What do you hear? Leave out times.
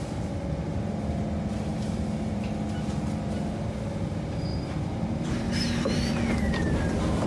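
Kawasaki C151 electric multiple unit on the move, heard from on board: a steady running rumble with a low hum.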